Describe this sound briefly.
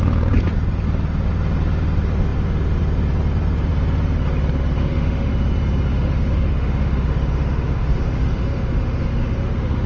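Harley-Davidson Sport Glide's Milwaukee-Eight 107 V-twin running steadily, its engine note rising and falling a few times with the throttle.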